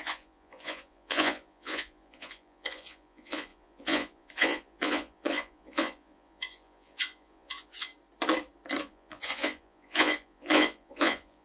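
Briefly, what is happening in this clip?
Metal spatulas chopping and tapping ice cream mixture on the stainless-steel cold plate of a rolled-ice-cream machine.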